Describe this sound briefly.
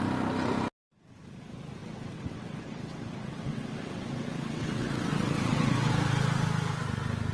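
Road traffic.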